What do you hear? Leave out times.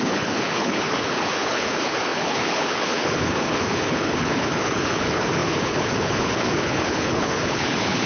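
Waterfalls and whitewater cascades rushing over granite boulders, a loud steady rush of falling water.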